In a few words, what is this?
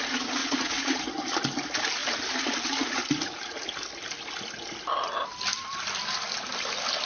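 water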